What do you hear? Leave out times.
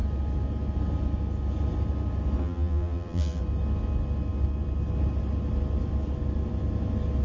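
Airbus A319 cabin noise in flight: the jet engines and the airflow make a steady, loud rumble.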